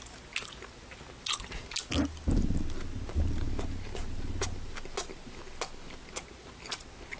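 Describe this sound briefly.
A person chewing a whiteleg shrimp nigiri close to the microphone: faint, scattered mouth clicks and smacks.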